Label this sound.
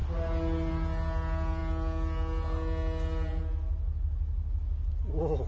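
ship horn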